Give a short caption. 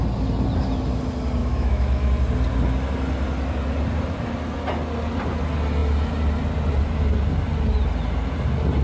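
Heavy diesel engine of earthmoving machinery running steadily, with a low rumble.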